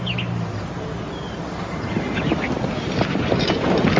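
A few short, high bird-like chirps over a low hum that stops about a second in, then the hoofbeats of approaching horses growing louder through the last second or two.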